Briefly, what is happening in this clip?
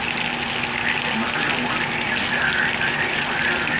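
Heavy hurricane rain falling steadily on pavement and grass, a constant hiss.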